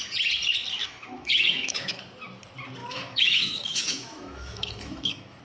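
Budgerigar chicks chirping in several short, scratchy bursts while being fed beak to beak by an older spangled chick.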